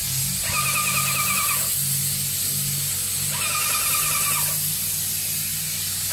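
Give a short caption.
Airless paint sprayer gun hissing steadily as it sprays paint, with a low hum underneath.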